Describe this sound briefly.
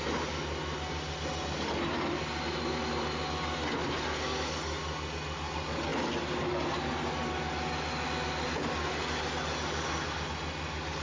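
Caterpillar tracked hydraulic excavator working.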